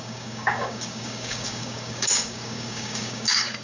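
A few light clinks and taps of a spoon and bowl against an aluminium pressure cooker as ingredients are added, a cluster of quick clinks near the end, over a faint steady hum.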